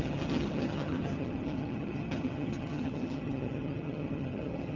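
Interior noise of a NefAZ-5299 city bus on the move: a steady rumble of engine and road, with a few short rattles about two to three seconds in.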